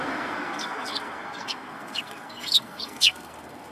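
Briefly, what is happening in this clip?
Eurasian tree sparrows giving short, sharp chirps in scattered clusters as they feed from a hand.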